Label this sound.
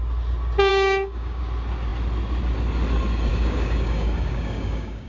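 train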